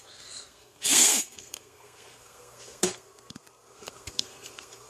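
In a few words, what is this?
cat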